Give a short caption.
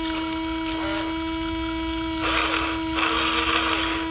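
The small electric water pump of an RC fire truck whines steadily at one pitch while it sprays water.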